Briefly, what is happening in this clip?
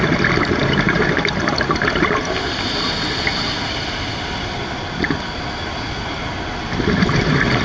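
Scuba regulator breathing heard underwater.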